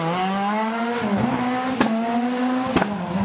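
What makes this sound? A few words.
rally car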